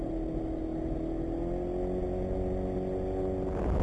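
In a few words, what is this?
outboard motor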